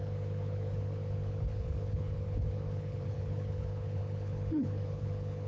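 A steady electrical hum, with a few faint knocks of cockle shells being handled and pried open by hand. A brief voiced sound from the eater comes about four and a half seconds in.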